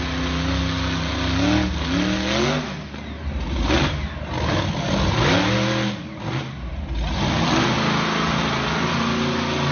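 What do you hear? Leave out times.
Monster truck engine revving hard, the revs climbing several times and falling away between, with sudden dips in level as it comes off the throttle.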